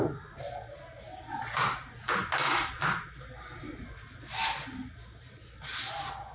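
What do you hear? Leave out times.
Wet sourdough dough being slapped and pressed by hand on a floured wooden table.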